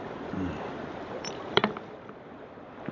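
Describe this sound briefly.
Shallow stream running over rocks, a steady rushing.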